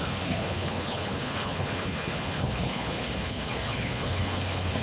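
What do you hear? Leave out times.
Outdoor ambience.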